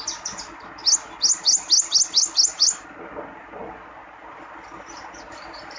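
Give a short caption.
Prothonotary warbler singing: a soft chattering run of notes.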